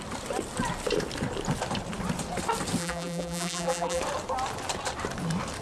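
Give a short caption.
Hens clucking and calling among goats and chickens eating feed from metal bowls in straw. Many short clicks and knocks of feeding run throughout.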